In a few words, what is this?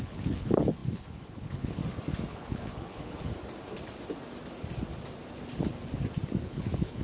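wind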